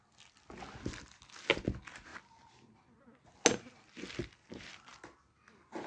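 Plastic wrapping crinkling and rustling as new hammers are pulled out of it by hand. There are a couple of sharp clinks or knocks from the hammers, the loudest about halfway through.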